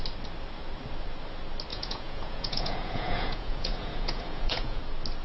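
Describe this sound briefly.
Scattered single clicks from a computer mouse and keyboard.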